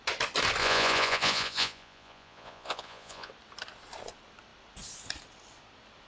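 Paper rustling as sheets of a spiral-bound notebook are handled: one loud rustle lasting about a second and a half, then several shorter, softer crinkles.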